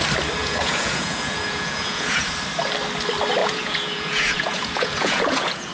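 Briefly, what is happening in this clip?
Spinning reel being cranked to retrieve line, with a few brief handling knocks.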